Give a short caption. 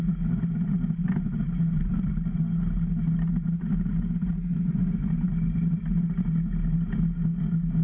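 Super DN ice boat's runners running over hard lake ice at speed, the rumble carried through the hull as a loud, steady hum with a strong low note.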